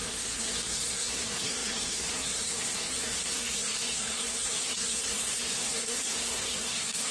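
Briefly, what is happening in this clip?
Flour-dredged cod pieces frying in canola oil in a nonstick pan.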